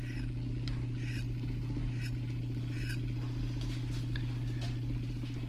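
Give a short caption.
Rod-turning motor running with a steady hum.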